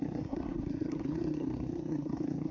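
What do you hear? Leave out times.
Yamaha WR450F single-cylinder four-stroke enduro engine being ridden. Its note rises and falls continually with the throttle.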